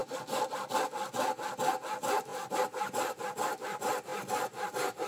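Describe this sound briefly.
Silky Big Boy folding pruning saw cutting through wood with quick, even back-and-forth strokes. There are two long bouts of sawing with a pause between them and a single knock during the pause.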